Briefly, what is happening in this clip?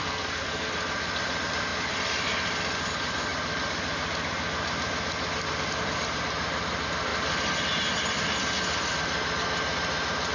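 Diesel engines of a CSX locomotive consist running, a steady heavy rumble with a steady high whine over it.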